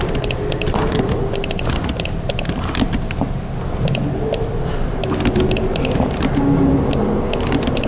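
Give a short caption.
Typing on a laptop keyboard: a steady, irregular run of soft, quiet key clicks throughout.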